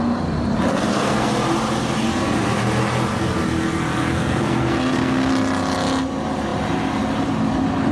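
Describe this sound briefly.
Race truck engines running hard on a circuit, revving and passing, a continuous loud engine noise whose pitch climbs and drops again and again.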